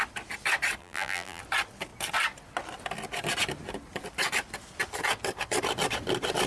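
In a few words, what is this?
scratching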